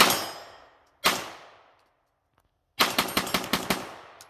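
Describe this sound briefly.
Custom side-charging AR9 9mm carbine firing.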